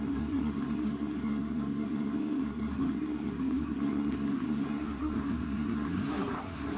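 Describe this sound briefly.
A sports car engine idling steadily.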